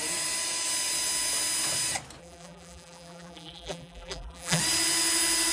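Cordless drill/driver turning a screw in a sheet-metal plate: two runs of about two seconds each with a steady whine, the second louder, and a few light knocks in between.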